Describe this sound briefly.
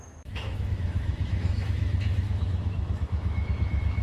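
A hi-rail rail inspection truck's diesel engine running as it moves along the track.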